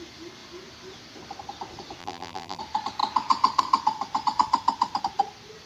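Coucal calling: a fast run of hooting notes, about six a second, swells louder and stops near the end. Under it runs a slower, steady series of low hoots.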